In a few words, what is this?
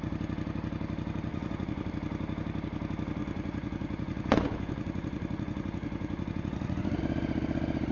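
motorcycle engine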